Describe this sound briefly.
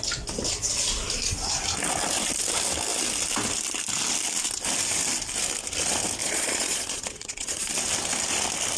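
Irregular crinkling and rustling close to the microphone.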